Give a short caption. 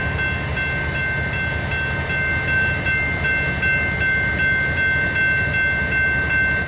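Freight train boxcars rolling past, wheels rumbling with a regular rhythmic beat over the rail joints, under a steady high-pitched ringing tone.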